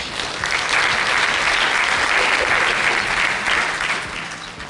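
Audience applauding, swelling within the first second, holding steady, then dying away near the end.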